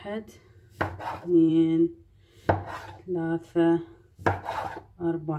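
Large kitchen knife chopping through bread dough and knocking on the worktop, three sharp strokes about a second and a half apart, with short steady tones between the strokes.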